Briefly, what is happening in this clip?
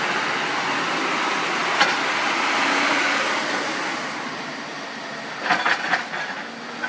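Heavy dump trucks driving past with diesel engine noise that swells and fades as they pass. Clusters of sharp metallic clanks and rattles come in three spells.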